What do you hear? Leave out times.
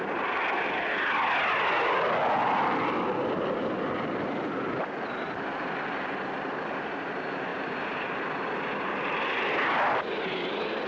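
Military aircraft engines at an airfield.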